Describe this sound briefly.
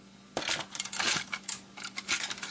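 A cordless drill-driver run in short bursts, backing screws out of a PlayStation 2 console's casing, with clicks and clatter of the plastic parts and tools being handled.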